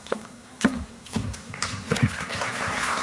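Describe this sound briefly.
Theatre audience applauding.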